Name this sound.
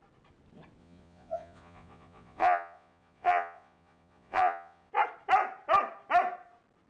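dog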